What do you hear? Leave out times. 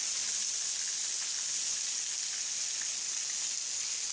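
Heavy thunderstorm rain pouring down steadily, an even wash of noise without a break.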